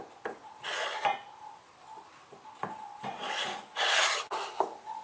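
Plywood block slid by hand across a table saw's laminate tabletop: a few rasping rubs with light knocks. The loudest swish comes about four seconds in.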